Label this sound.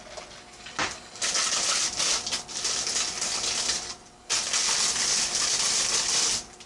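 plastic bag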